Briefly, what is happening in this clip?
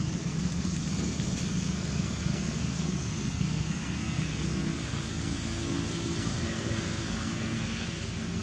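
Steady, even noise with a low rumble.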